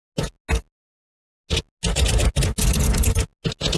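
Hands handling the plastic shell of an Echo Dot smart speaker while small screws are taken out of it and set down: a few light clicks, then about a second and a half of scraping and rattling from about halfway, then more clicks.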